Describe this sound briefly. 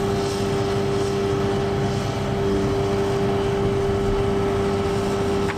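Palfinger PK32080 knuckle-boom crane operating on its truck: the engine and hydraulic pump run steadily while the boom unfolds.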